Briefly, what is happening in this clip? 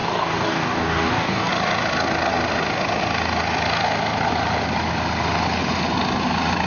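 Medical helicopter flying overhead as it comes in to land: a loud, steady engine and rotor sound.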